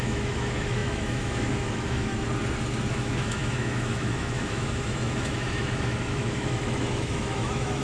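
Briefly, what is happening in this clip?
Case IH 5088 combine heard from inside its cab while harvesting soybeans: the engine and threshing machinery running in a steady, loud drone with a steady hum over it.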